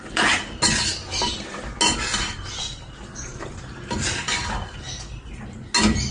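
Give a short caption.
A steel ladle stirring chicken pieces in a stainless steel kadai, scraping and clinking against the pan's sides with irregular sharp knocks.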